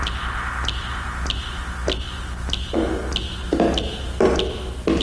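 Footsteps on a hard floor, one about every two-thirds of a second, starting about one and a half seconds in and growing louder as the walker approaches. A faint, evenly spaced ticking and a low hum run underneath.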